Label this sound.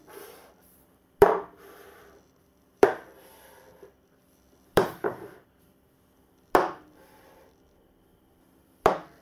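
marble run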